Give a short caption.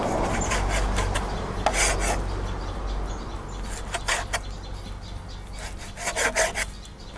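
Broad-bladed knife sawing through raw pork on a plastic cutting board, with scattered taps of the blade against the board.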